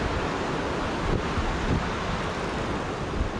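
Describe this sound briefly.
Ocean surf breaking and washing over lava rocks at the shoreline, a steady rush of water.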